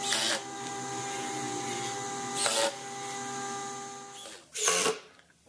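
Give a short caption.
Cordless drill in a few short trigger bursts.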